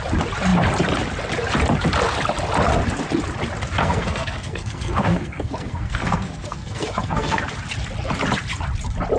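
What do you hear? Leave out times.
Water slapping and lapping against the hull of a small open fishing boat riding the swell, with irregular knocks and splashes, over a steady low rumble of wind on the microphone.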